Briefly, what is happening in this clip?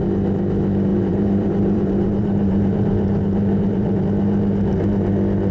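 Motorcycle engine running steadily while riding at road speed, heard from on board.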